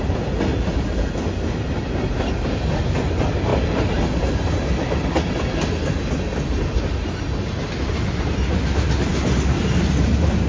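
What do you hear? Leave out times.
Freight cars of a mixed freight train rolling past close by.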